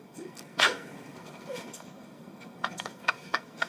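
A person's short, loud yelp about a second in, then a quick run of light clicks in the last second.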